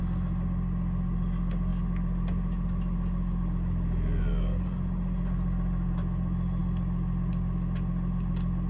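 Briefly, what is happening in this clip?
Box truck's engine idling, a steady low drone heard from inside the cab, with a few faint clicks.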